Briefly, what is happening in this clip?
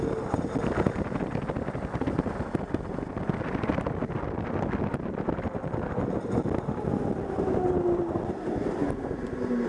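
Onboard sound of an electric indoor go-kart at speed.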